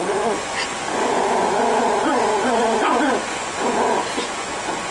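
A chihuahua growling in long, steady rumbles with short breaks, a sound likened to a motorcycle. It is guarding the bone it is chewing as a hand reaches in to pet it.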